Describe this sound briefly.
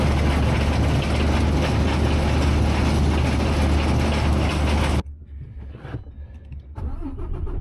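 Grimme RH potato storage bunker unloading into a truck.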